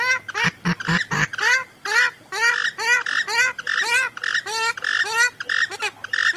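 Waterfowl calls: a rapid, steady series of honking calls, about four a second, that stops suddenly near the end.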